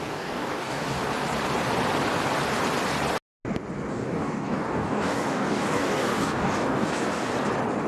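Rushing water of a rocky stream tumbling over small rapids, a steady loud hiss. It drops out for a moment about three and a half seconds in, then carries on.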